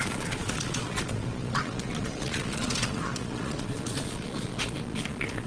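Plastic cover sheet of a diamond-painting canvas being handled, rustling and crackling with many small irregular clicks.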